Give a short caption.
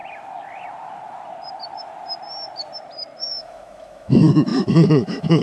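Soft steady ambient noise with a few brief high bird chirps.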